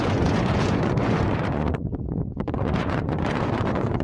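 Wind buffeting a handheld camera's microphone with a loud, steady rumble, easing briefly about two seconds in before picking up again.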